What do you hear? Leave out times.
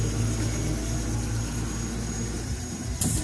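Hardinge CNC turret lathe running a cut: a steady low machine hum with a few higher tones.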